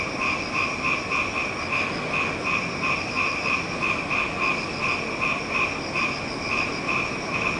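Frogs croaking in a chorus, a rapid run of pulsed calls a few times a second over a steady low rumble. The calls die away near the end.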